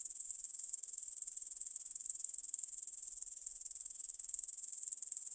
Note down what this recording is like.
Grasshoppers chirping late in the evening in a suburban garden. Recorded with Olympus LS-10.